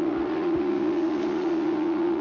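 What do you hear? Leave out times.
Outboard motor running steadily as it pushes a drum-and-timber raft ferry across a river, with water rushing underneath.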